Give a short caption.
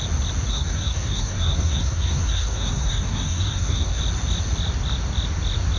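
Insects chirping.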